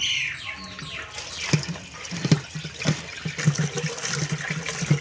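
Water poured from a small steel cup over leafy greens in a steel colander, splashing and trickling through, with hands turning the wet leaves in irregular short splashes.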